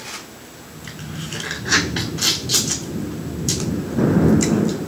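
Snow crab shell being broken apart by hand and the meat picked out: a run of sharp cracks and snaps, thickest about two to three seconds in, with a denser rustling and crunching stretch about four seconds in.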